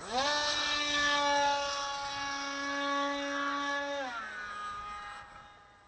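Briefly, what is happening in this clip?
Radio-controlled model plane's motor and propeller buzzing in flight.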